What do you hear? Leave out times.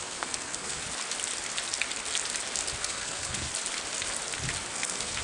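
Steady pouring rain, with the ticks of single drops landing close by.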